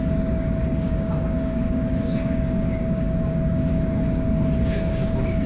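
Stadler FLIRT electric train running at speed, heard from inside the passenger car: a steady low rumble from the wheels and running gear, with a steady high tone held over it.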